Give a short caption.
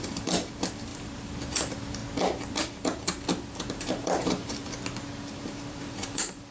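Scalpel blade scraping along the metal of a Kodak Retina IIa camera panel, pressed hard against the metal to split the old leatherette away.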